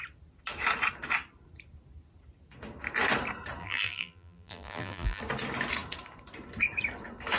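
Budgerigar chattering and warbling in scratchy, irregular bursts with short pauses between, busiest in the second half.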